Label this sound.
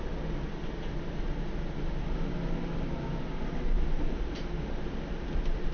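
bus engine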